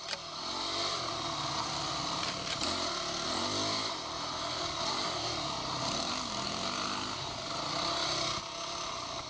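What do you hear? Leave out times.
Dirt bike engine running under load on a trail ride, its pitch rising and falling continuously as the throttle is opened and closed.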